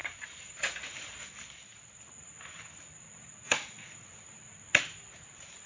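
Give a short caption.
Insects in the plantation keep up a steady high-pitched drone, with a few sharp knocks from the harvesting work.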